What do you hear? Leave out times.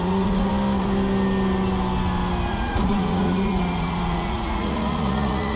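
Porsche 911 GT3 Cup race car's flat-six engine at racing speed, heard from inside the stripped cockpit. Its pitch climbs through upshifts with short breaks at each gear change.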